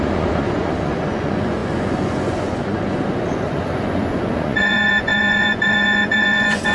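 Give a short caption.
Steady cab and road noise of a Volvo truck driving.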